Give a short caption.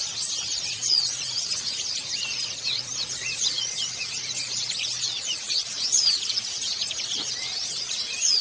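A colony of white-eyes (pleci) chirping and twittering together, many short high calls overlapping without pause.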